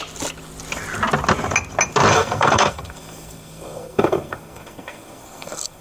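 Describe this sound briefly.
Kitchen items being handled and knocked about: scattered sharp clinks and clatters.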